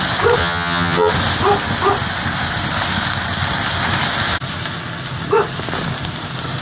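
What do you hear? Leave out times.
Open wood fire crackling under a wok of nettle leaves that sizzle in the heat: a steady hiss with scattered sharp pops.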